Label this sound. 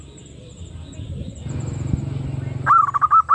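zebra dove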